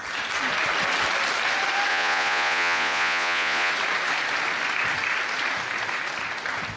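Audience applauding: many hands clapping at once, starting right away, holding strong for several seconds, then dying away over the last few seconds.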